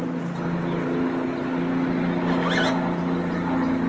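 Electric motor and gearbox of a children's battery-powered ride-on vehicle whirring steadily as it drives on grass.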